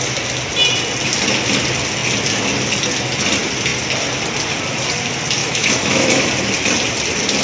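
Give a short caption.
Steady rain falling on wet pavement and roofs.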